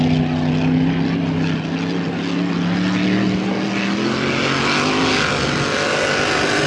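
Grand Prix class racing hydroplane's engine running at high speed, its pitch rising over the first few seconds, with a rushing hiss building about halfway through.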